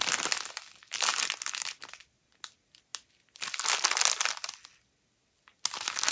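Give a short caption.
Clear plastic bag full of packets of diamond-painting drills crinkling as it is handled and turned over, in four short rustling bursts with a few faint clicks in between.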